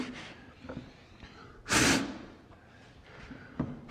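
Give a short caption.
Fingertip rubbing dirt onto the pleated fabric of a cellular blind.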